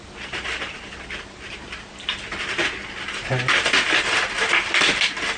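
Cardboard advent calendar doors being torn open and the chocolates handled: faint rustling at first, then a busy run of small crinkles and clicks in the second half.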